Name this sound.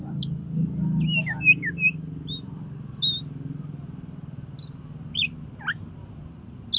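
magpie-robin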